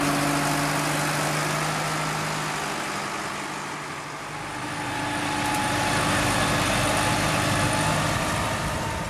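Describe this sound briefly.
Sonalika 110 HP four-wheel-drive tractor's diesel engine running steadily under load while pulling a 32-disc harrow.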